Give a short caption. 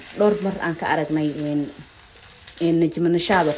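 A woman talking.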